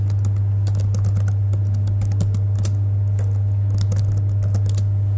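Computer keyboard being typed on in irregular runs of keystrokes as a terminal command and a password are entered, over a steady low hum.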